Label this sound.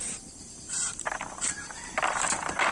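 rooster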